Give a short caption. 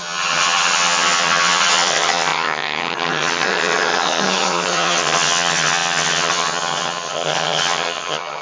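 Rally cars going flat out on a gravel special stage, engines revving up hard and dropping back at each gear change, several times over in short cut-together passes.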